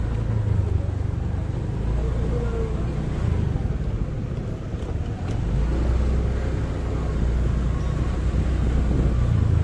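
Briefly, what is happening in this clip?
Riding a motorcycle through city traffic: a low engine and road rumble that swells and eases, with wind buffeting the microphone and other vehicles around.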